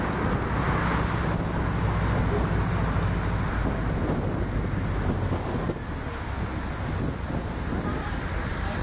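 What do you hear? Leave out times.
A Subaru Impreza driving at city speed, heard from inside the car.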